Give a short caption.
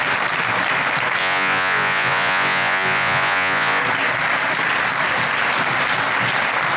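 Large theatre audience applauding: dense, steady clapping from a full house.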